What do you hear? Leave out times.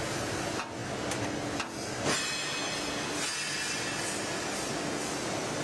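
Veneer splicer machine running: a steady loud mechanical hum.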